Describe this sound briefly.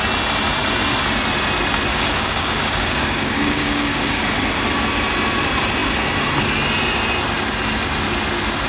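Small 3.7 V electric motors whining and plastic rotor blades whirring on a homemade remote-control helicopter run up on the bench.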